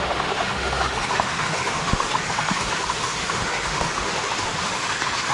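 Small forest creek babbling and trickling as it spills over a little drop.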